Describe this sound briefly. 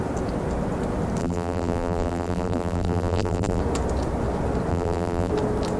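European hedgehog chewing dry food pellets close up, making faint irregular crunching clicks.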